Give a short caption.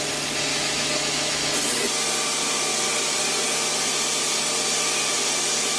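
Belt grinder running while a steel sword blade is ground against the belt on its contact wheel: a steady grinding hiss over a held motor tone, continuous throughout.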